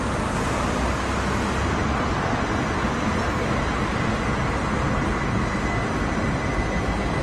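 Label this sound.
tram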